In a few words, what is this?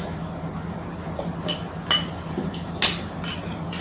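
cutlery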